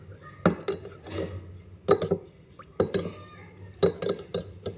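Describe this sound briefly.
Steel teaspoon stirring a liquid in a small glass bowl, clinking against the glass.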